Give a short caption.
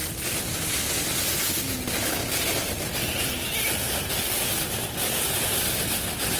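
Thin plastic bag crinkling and rustling as dry cat kibble is shaken out of it into a bowl.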